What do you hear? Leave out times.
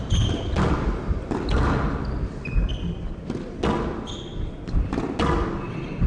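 Squash rally.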